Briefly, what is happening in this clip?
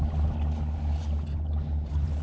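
Kayak paddling on choppy water.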